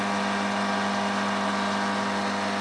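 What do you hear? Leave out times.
Steady electric hum of the lathe's motor running with the spindle clutch not yet engaged, with no cutting going on.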